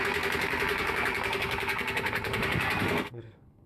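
Fishing boat's engine running under way, a loud, fast, even chugging that cuts off suddenly a little over three seconds in.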